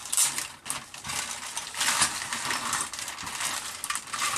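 A clear plastic bag crinkling and rustling as plastic model-kit sprues are pulled out of it, the hard plastic parts clicking and clattering against each other in irregular bursts.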